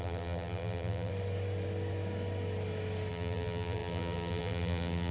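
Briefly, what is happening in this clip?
A New Holland L665 Turbo skid steer's turbo diesel engine running steadily under load.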